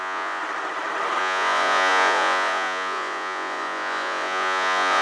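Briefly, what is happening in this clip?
Honda Dio 50cc scooter engine idling steadily.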